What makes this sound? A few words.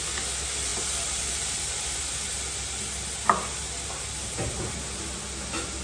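frying pan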